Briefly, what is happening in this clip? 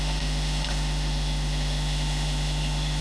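Steady electrical hum.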